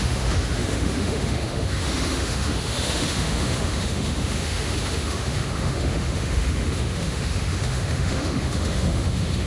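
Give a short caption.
Small sea waves washing against the shoreline rocks.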